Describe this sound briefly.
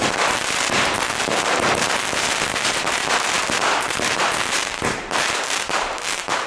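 Lesli Super Mad Dentist consumer firework battery firing. It opens with a loud, dense rush of shots.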